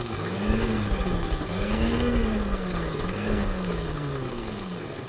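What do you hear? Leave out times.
Electric mixer-grinder motor running at high speed, grinding roasted coffee beans in a small steel dry-grinding jar.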